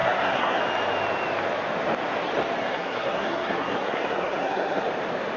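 Steady noise of a football stadium crowd, many voices blended into an even din, with a thin high tone for about a second near the start.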